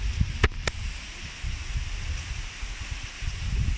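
Wind buffeting the microphone of a handheld camera while walking, an uneven low rumble over a steady rustling hiss, with two sharp clicks close together just under a second in.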